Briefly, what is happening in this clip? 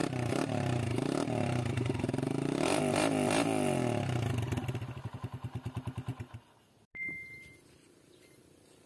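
Honda TMX 155's single-cylinder four-stroke engine, its exhaust fitted with a silencer, revved over and over in quick throttle blips with a couple of short lulls.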